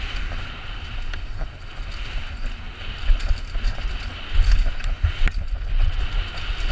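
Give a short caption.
Downhill mountain bike rattling and rumbling over a rough dirt trail at speed, with sharp knocks from bumps scattered through it. Wind buffets the helmet-mounted microphone.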